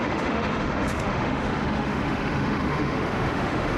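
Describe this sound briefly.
Loud, steady city-bus and street traffic noise at a bus stop.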